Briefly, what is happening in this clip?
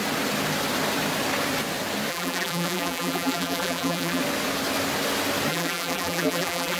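Menzi Muck walking excavator's diesel engine running at a steady hum under a loud rush of water.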